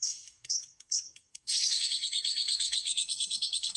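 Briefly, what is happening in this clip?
Lovebird 'ngekek'.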